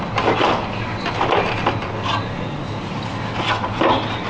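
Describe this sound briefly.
Several irregular knocks and clunks as a car's cooling fan assembly is fitted back into the engine bay.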